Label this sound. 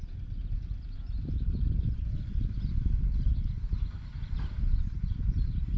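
wind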